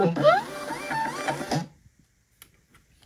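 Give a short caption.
LabelRange BT320 thermal label printer feeding out and printing a 4x6 shipping label.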